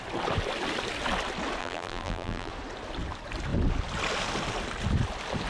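Sea water sloshing and wind, with a few dull low thumps about three and a half and four and a half seconds in.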